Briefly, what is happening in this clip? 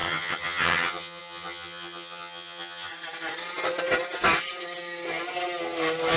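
A power tool running steadily, its pitch wavering slightly under load.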